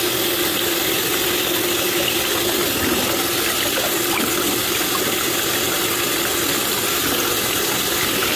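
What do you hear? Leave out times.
Tap water running steadily into a metal pot while crabs are rinsed and cleaned by hand, with occasional small clicks and splashes.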